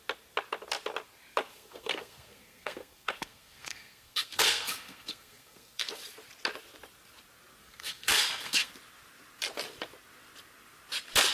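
Hockey shots with a Bauer Total One composite stick off a plastic shooting pad: three sharp cracks of stick striking puck, roughly four seconds apart, the loudest sounds here. Between them come lighter, quicker clicks of the blade handling the puck on the pad.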